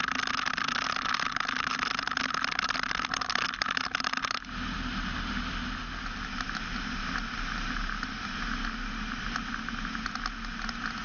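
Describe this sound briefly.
Storch HS ultralight's engine and propeller droning steadily in flight, mixed with wind rushing over the wing-mounted microphone.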